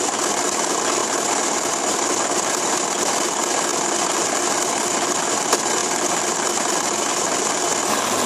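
Hitachi 18-volt lithium-ion cordless drill running steadily under the trigger, driving a wooden motorcycle wheel through an egg-beater hand-drill gear transmission and freewheel, with the whir and rattle of the motor and gears. The drive is running in reverse, and the sound begins to taper off at the very end.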